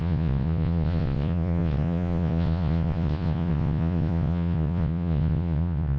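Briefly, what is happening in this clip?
Honda K24 four-cylinder engine of an Exocet kit car running hard on track under a loud rush of wind.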